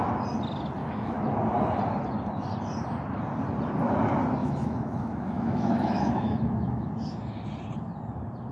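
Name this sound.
goat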